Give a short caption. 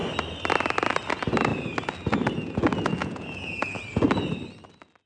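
Fireworks going off.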